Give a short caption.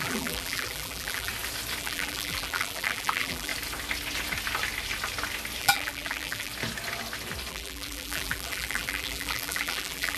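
Batter-coated fish pakoras deep-frying in hot oil, a steady sizzle with dense crackling.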